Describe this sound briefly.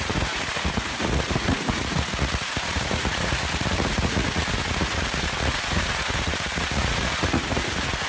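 Many long strings of red Chinese firecrackers exploding at once: a loud, dense, unbroken crackle of rapid bangs.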